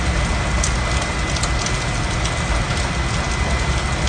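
Steady hiss and hum with a faint constant high-pitched whine, from the aircraft's avionics running just after being switched on.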